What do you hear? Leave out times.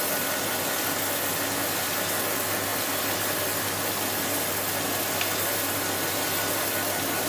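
AMC 1500H crankshaft grinder running steadily, its wheel grinding a main journal of a Chevrolet 305 crankshaft down to final size under coolant spray. It is a steady hiss over a low machine hum.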